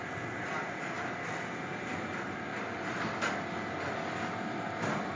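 Citrus washing and sorting conveyor machine running with a steady mechanical rattle as fruit rolls over its stainless-steel trays, with two sharp knocks, one about three seconds in and another about four and a half seconds in.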